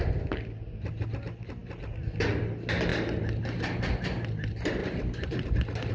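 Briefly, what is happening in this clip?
Airsoft guns firing, rapid runs of sharp clicking shots in several bursts.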